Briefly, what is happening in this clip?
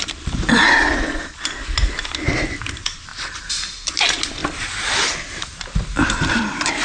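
Footsteps crunching and scraping over loose rock and dirt on a cave floor. The steps and shuffles come irregularly.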